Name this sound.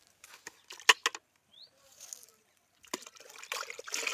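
pouring liquid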